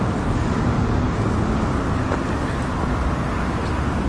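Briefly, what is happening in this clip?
Road traffic noise from a multi-lane boulevard: a steady hiss of passing cars that slowly grows quieter.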